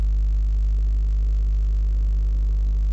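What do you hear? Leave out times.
Steady low electrical hum, a constant drone of several even tones with nothing else happening.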